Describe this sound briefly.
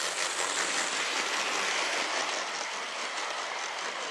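Model trains running on a garden railway, their wheels clattering rapidly over the track. It grows louder and fades several times as trains pass close by.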